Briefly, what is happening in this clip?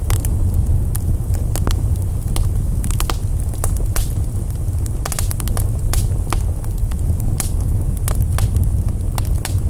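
Campfire of sticks burning, crackling with irregular sharp pops over a low steady rumble.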